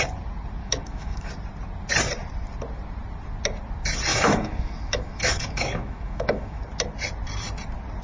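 Ferro rod struck again and again with a steel striker, each stroke a short rasping scrape, irregularly spaced with the loudest about four seconds in: throwing sparks onto fatwood shavings to light tinder.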